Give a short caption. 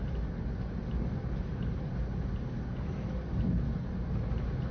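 Steady low rumble inside a moving NJ Transit Comet V commuter rail coach, the wheels running on the rails, with a few sharp clicks along the way.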